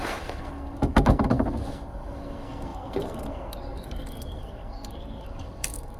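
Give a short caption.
Kayak paddle dipping into the lake.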